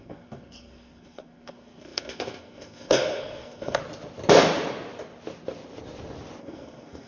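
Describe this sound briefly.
Plastic housing of an egg cooker being pried apart with a screwdriver and pry bar: a series of sharp cracks and snaps as the snap-fit seam gives, with small clicks and scraping between. Four snaps stand out.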